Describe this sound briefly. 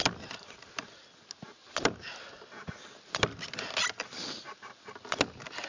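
An axe chopping into a dry, dead log.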